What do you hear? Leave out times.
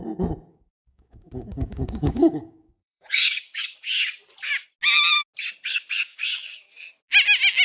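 Monkeys calling.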